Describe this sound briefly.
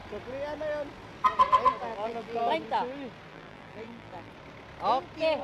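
People talking in short bursts over steady city street traffic.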